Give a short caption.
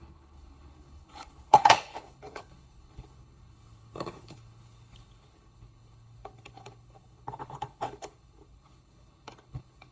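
Irregular clacks, knocks and clicks of a hard plastic project-box enclosure and metal hand tools being picked up, set down and handled on a cutting mat.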